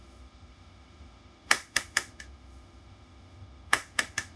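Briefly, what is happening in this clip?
Small spice bottle being tapped with the fingers to shake ground spice into a measuring spoon.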